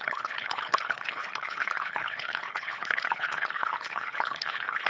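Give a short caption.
Many thin streams of water falling from a perforated drinking-straw spout onto wet stones in a plastic tub.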